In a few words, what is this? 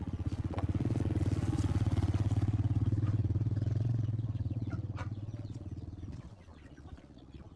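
chicken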